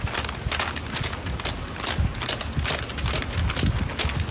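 A sheet of glossy paper repeatedly patted down onto wet spray paint on a painting board and lifted off again, making quick, irregular sticky pats and crackles about three times a second.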